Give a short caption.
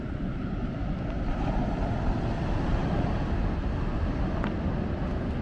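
Wind buffeting the microphone over the steady rush of Atlantic surf.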